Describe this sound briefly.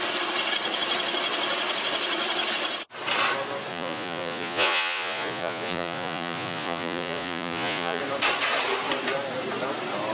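Hydraulic oil press running with a steady mechanical noise as it builds pressure, under indistinct talk.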